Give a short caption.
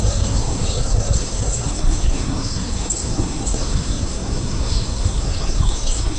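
Wild birds singing: many short, high chirps and calls from several birds throughout, over a steady high-pitched background hum.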